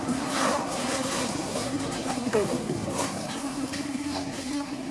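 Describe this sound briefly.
Schindler machine-room-less passenger lift running, heard from inside the car: a steady hum while it travels, with a few knocks and rattles from the doors and car.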